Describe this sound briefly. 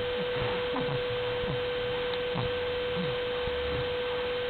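A steady hum at one even pitch.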